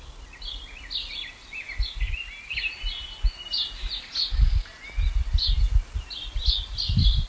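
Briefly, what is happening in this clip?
Small birds chirping and twittering faintly and steadily throughout, with scattered soft low thuds of handling on the microphone.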